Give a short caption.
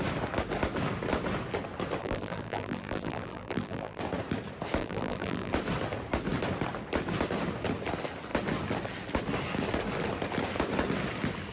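Argento Tarantula firework battery firing.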